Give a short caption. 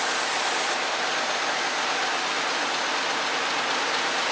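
Air jet looms weaving denim.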